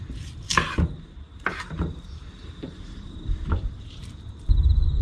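Filleting knife working through skipjack tuna flesh on a wooden cutting board, giving a few separate knocks and scrapes on the board, with a steady high trill of insects behind. A loud low rumble sets in about four and a half seconds in.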